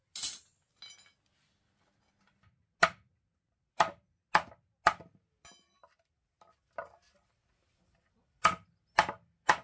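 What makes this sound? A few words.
chopping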